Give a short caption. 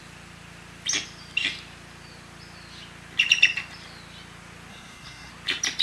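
Bald eagle calling.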